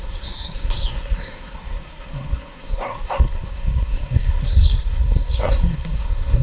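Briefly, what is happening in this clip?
Songbirds chirping and trilling, over a steady high-pitched drone.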